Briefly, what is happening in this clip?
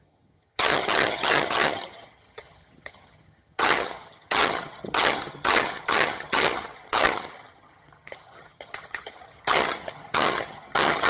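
Shot-timer start beep.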